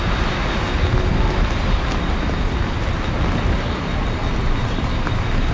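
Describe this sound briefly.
Steady street noise in heavy rain: a continuous hiss of rainfall and wet traffic.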